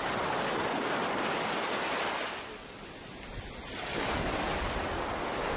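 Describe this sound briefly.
Small waves breaking and washing up a sandy beach.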